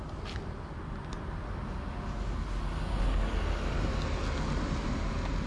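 A car passing on the street, its tyre and engine noise swelling to a peak about two and a half to three and a half seconds in and then fading, over a low rumble.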